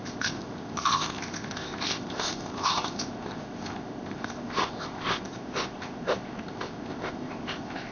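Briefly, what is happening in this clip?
Crispy breaded fried chicken being torn by hand, bitten and chewed close to the microphone: a steady string of crisp crunches.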